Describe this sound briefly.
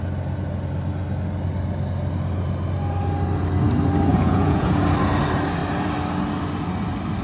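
Takeuchi TL6R compact track loader's diesel engine running as the machine drives and raises its bucket.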